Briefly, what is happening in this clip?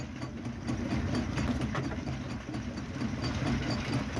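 Heavy crushing-plant machinery at a jaw crusher running steadily with a low engine-like drone, with a few sharp knocks now and then.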